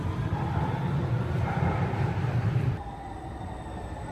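Copenhagen Metro train running behind the platform screen doors: a loud, low rumble that drops off suddenly about three seconds in to a quieter running sound with a faint whine.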